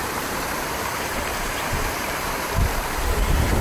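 Wind buffeting the microphone: a steady rush with low, gusty rumbles that grow stronger about three seconds in.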